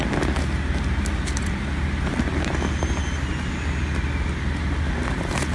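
Vinyl of a deflating inflatable toy being squashed and handled, with a few soft crinkles and clicks over a steady low rumble.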